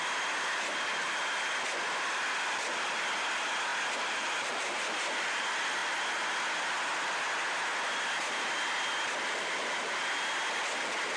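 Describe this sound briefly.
The Shockwave jet truck's three jet engines running, a loud steady roar.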